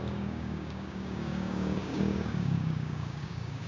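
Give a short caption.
Street traffic.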